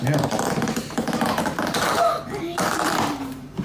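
Rapid, irregular crackling clicks of plastic and cardboard toy packaging being pulled open and handled, easing off near the end.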